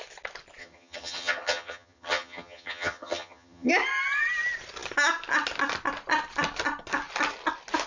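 Gift wrapping paper rustling and tearing as a parcel is unwrapped. About four seconds in, a woman gives a high exclamation that rises in pitch ("yeah"), followed by a run of laughter.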